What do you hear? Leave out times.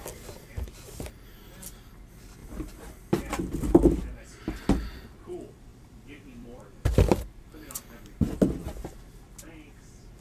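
Cardboard blaster boxes of trading cards being handled, shuffled and set down on a table.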